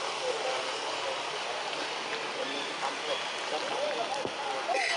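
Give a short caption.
Steady forest background hiss.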